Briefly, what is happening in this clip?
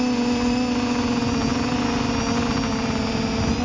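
TBS Discovery quadcopter's electric motors and propellers whining, heard from the onboard camera.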